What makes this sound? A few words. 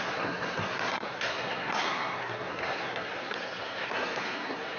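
hockey puck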